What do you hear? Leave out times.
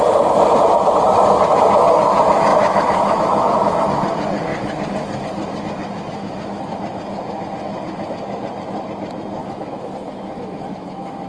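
Indian Railways WDM-3A ALCO diesel locomotive passing close at speed.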